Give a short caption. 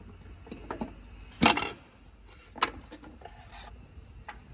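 Scattered metallic clinks and knocks of hand tools and engine parts being handled during an engine teardown, with a few louder knocks.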